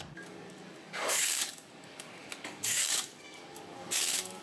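A power tool run in three short bursts, each about half a second long.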